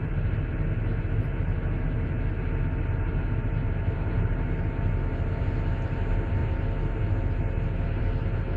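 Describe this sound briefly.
Volvo EC480D excavator's diesel engine running steadily, heard from inside the cab: a deep, even rumble with a steady whine above it as the upper structure swings round.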